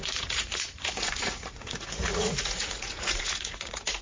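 Outer packaging of a boxed book crinkling and crackling as it is picked at and torn open by hand.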